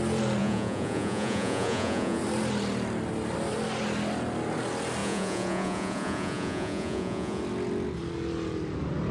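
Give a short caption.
Several IMCA Hobby Stock race cars running at speed on a dirt oval, their engines rising and falling in pitch as the cars pass close by.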